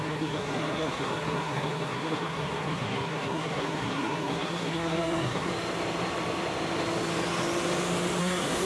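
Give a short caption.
Heavily modified 6.7-litre diesel pickup engine running at full power on a chassis dyno, with a high turbo whine that climbs steadily in pitch as the engine speed rises.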